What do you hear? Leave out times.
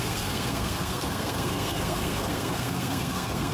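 Steady commercial-kitchen noise: a constant machine drone with water running from a tap into a steel pot.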